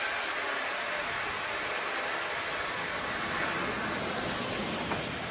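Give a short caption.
Bongioanni 1300 multi-head sawmill machine running with a steady hiss as boards are sawn.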